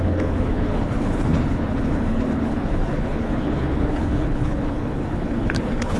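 Engine and road noise heard inside a moving shuttle bus's cabin: a steady low rumble, with a few sharp clicks near the end.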